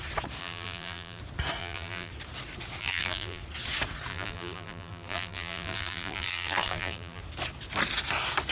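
Paper pages of a softcover book being turned one after another, a soft swish and rustle of paper about every second.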